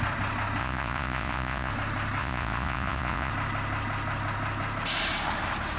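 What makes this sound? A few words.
diesel engine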